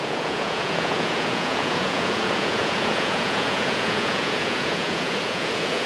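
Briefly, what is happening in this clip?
Heavy hurricane-driven surf breaking and washing over a pebble beach.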